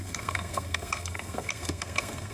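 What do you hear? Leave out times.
Bicycle tyres rolling over a gravel road: a steady low rumble with frequent, irregular ticks and crackles of loose stones.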